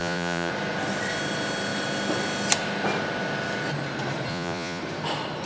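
Factory machinery running: a steady mechanical clatter with a high whine through the middle and scattered ticks, and one sharp click about two and a half seconds in.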